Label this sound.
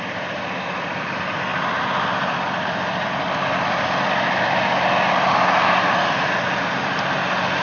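truck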